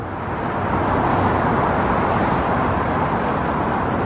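Steady rush of car traffic passing on a busy road nearby.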